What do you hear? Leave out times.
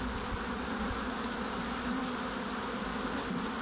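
Honeybees buzzing in a steady hum over an opened hive.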